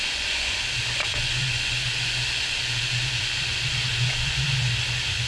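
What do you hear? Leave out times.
Dettifoss waterfall.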